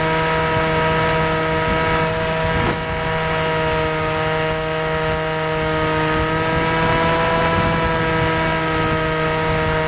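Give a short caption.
Wild Hawk RC airplane's micro jet motor running in flight, a steady pitched whine over rushing air, recorded close up from an onboard camcorder.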